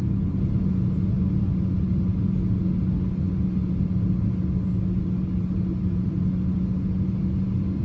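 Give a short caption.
Steady cabin rumble of a Boeing 777-200ER on approach, its Rolls-Royce Trent 800 engines and the rushing airflow heard through the fuselage by the wing.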